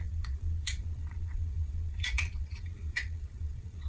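Light plastic clicks and fingernail scratches as a hard-to-open blush compact is worked open, a few sharper ticks about one, two and three seconds in, over a low steady hum.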